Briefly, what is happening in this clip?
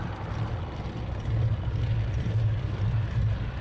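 Road noise from a bicycle-mounted camera: a steady, gusting low rumble of wind on the microphone.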